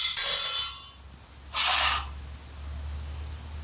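A steel spanner put down on a concrete floor, clattering and ringing for about a second. About two seconds in, a short rushing sound.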